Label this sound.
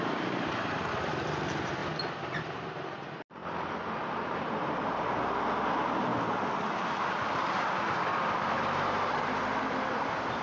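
traffic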